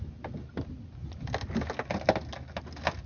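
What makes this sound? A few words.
fishing line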